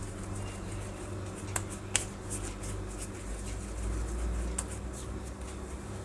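A few light clicks and taps from hands working at a wooden rolling board, two sharper ones about one and a half seconds in, over a steady low hum.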